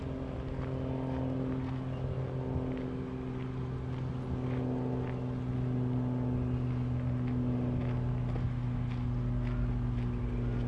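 A motor running steadily with a low, constant-pitch hum.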